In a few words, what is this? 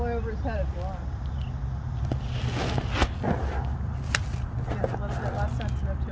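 voices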